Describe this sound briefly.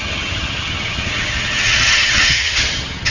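Compressed air hissing at a car tyre's valve through a dial-gauge tyre inflator while the tyre pressure is set.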